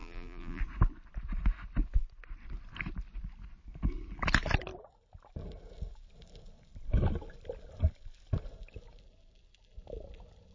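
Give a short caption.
Sea water sloshing and gurgling around a free diver.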